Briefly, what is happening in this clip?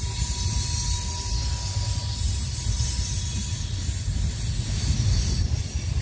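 Freight train of hopper cars rolling along the curve at a distance.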